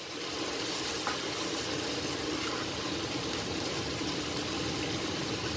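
Broth with chicken and meatballs simmering steadily in a pot, with a spatula stirring through it in the second half.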